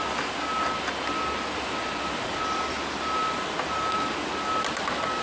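A vehicle's reversing alarm beeping steadily at one pitch, about three beeps every two seconds, over a steady background hiss. A quick cluster of sharp clicks comes about four and a half seconds in.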